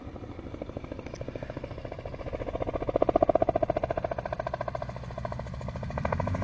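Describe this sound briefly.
Gyrocopter in flight with its engine throttled back, the engine note falling in pitch and fading.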